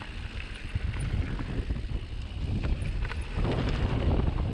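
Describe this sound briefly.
Wind buffeting the microphone as a mountain bike rolls fast down a rocky gravel trail, with tyre crunch and scattered clicks and knocks from the bike over the stones.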